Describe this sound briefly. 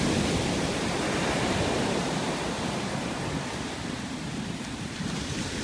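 Rough sea surf breaking and washing up a sandy beach in a steady rush that swells louder with a few big waves, with wind buffeting the microphone.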